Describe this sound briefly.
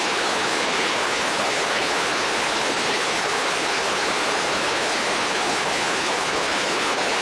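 Steady rush of whitewater pouring over boulders in a Class V river rapid, an even hiss-like roar with no breaks.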